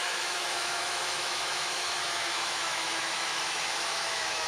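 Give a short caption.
Craftsman V60 brushless cordless chainsaw cutting through a pine log, its electric motor whining steadily under load with the pitch sagging and wavering as the chain bites.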